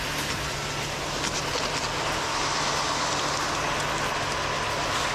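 Steady rushing noise of a snowboard sliding over snow while being towed uphill.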